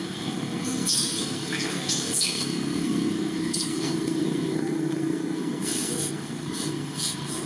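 Several short rustles and crackles of dry leaves underfoot as long-tailed macaques walk across leaf litter, the loudest about a second in and again near two and a half seconds. A steady low engine-like drone carries on in the background.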